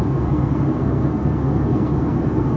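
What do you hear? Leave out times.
Steady drone of a Boeing 757-300's Pratt & Whitney turbofan engines, heard inside the cabin from a seat over the wing, with a constant low hum under the rushing air noise.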